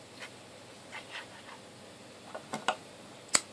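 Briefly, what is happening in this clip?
Irregular scratching, rustling and clicking from a cotton pad soaked in vegetable oil being pulled apart and pressed into a small metal tin, in short separate bursts.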